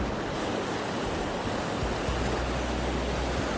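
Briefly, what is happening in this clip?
Rushing water of a fast, strong-flowing rocky stream: a steady whitewater rush over rocks.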